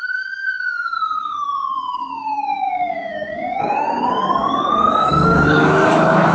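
Wailing siren: one tone sliding slowly up, down over about three seconds, and up again. From about three and a half seconds in, the noise of an audience in a large hall rises under it and grows louder as the siren fades.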